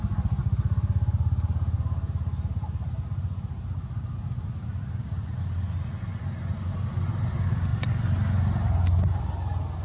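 A small engine running with a steady low rumble. A few sharp clicks come near the end.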